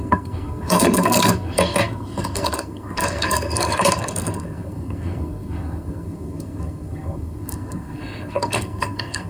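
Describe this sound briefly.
Carved ivory beads and silver-framed pendants of a necklace clicking against each other and knocking lightly on a wooden tabletop as the necklace is handled and laid out. The clicks come in several short clusters.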